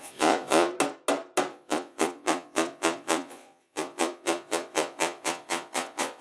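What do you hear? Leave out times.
Body hammer tapping dents out of a 1963 Chevy C10 steel fender over a hand-held dolly.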